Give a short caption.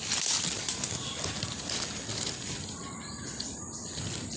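Dry grass stems and twigs rustling and crackling close to the microphone as they are pushed aside.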